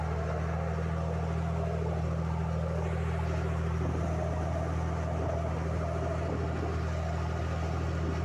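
Pilot boat's engine running steadily under way, a constant low hum, with water rushing past the hull.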